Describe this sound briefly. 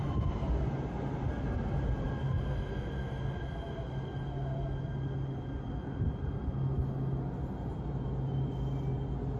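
Kinkisharyo P3010 light-rail train pulling into a station and braking to a stop over a steady electrical hum.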